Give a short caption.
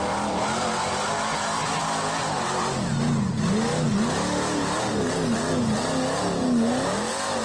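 Rock bouncer buggy's engine revved hard, its pitch rising and falling many times in quick succession as the throttle is worked.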